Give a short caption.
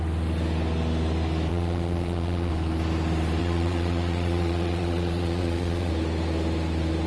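Single-engine propeller light aircraft at takeoff power, heard from inside the cabin.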